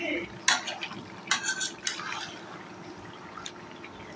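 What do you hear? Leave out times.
Metal spatula scraping and clicking against a steel pan as thick beef and potato curry is stirred, the clicks scattered and irregular, with a faint steady hum underneath.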